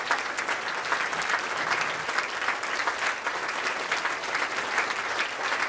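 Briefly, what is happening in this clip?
Sustained applause from a large audience clapping steadily at the close of a speech.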